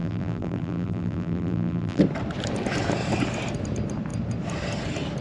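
Spinning reel being cranked, with a light irregular ticking from about one and a half seconds in, over a steady low hiss of wind and water on the microphone. A single knock just after one and a half seconds in.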